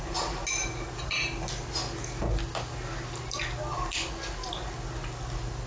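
Scattered light clinks and ticks of small hard objects over a steady low hum, with one dull thump a little under two and a half seconds in.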